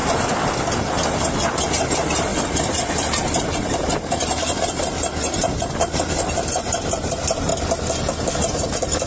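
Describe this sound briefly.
Komatsu PC450 crawler excavator's diesel engine running steadily while the machine travels over gravel on its steel tracks, with a continuous clatter over the low engine hum.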